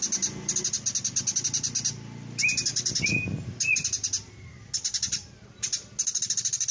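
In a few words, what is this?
tree sparrow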